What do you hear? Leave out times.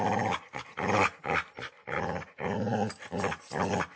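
Dog snarling and growling aggressively in quick rhythmic pulses.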